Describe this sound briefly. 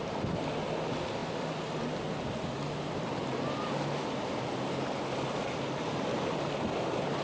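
Surf and wind noise on the microphone, with the steady low drone of a boat's engine running under it.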